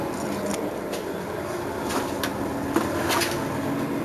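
Mercedes-Benz Citaro city bus's diesel engine idling steadily while the bus stands at a stop. A few short sharp ticks and hisses come through it.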